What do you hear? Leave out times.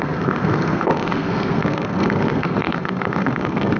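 Bicycle pulling away on a rain-soaked street, heard from a bike-mounted camera.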